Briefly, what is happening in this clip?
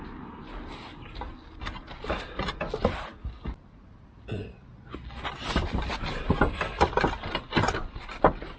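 Roof tiles being handled by gloved hands: irregular knocks, taps and scraping as a tile is worked loose beside the mounting rail.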